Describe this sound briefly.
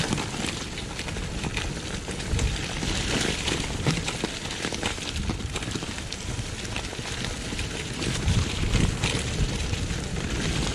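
Mountain bike descending a dry, leaf-covered dirt trail: the tyres crackle and rustle over the leaves, with sharp clicks and knocks from the bike over bumps and a low rumble of wind on the microphone that swells and fades.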